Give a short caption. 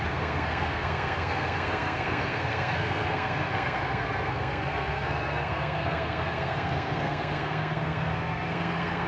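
Heavy diesel farm machinery running steadily under load, a continuous engine drone.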